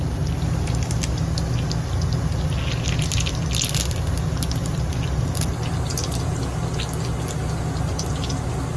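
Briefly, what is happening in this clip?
Breaded curry bread deep-frying in hot oil in a commercial fryer: steady sizzling with scattered crackles and pops, over a constant low hum.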